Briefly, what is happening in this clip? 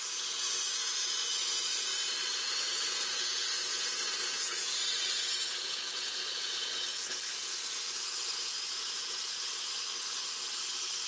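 Brazing torch flame hissing steadily as it heats a copper line joint on an A-coil for silver soldering.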